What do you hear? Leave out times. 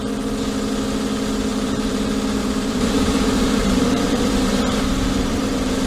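FPV quadcopter's electric motors and propellers buzzing, picked up by its onboard camera.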